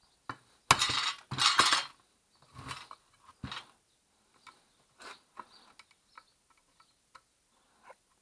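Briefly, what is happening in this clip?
Screwdriver clinking and scraping against the metal blade guard and arbor of an Iskra hand-held circular saw: scattered sharp metallic knocks.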